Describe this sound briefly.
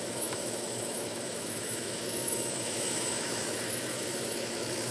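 Hughes OH-6A / MD369A helicopter's Allison turboshaft engine running on the ground with a steady high whine over the rotor noise.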